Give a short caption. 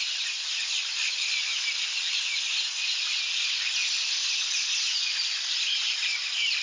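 Outdoor summer ambience: a steady high-pitched insect drone with many short bird chirps over it, sounding thin with no low end for most of the stretch.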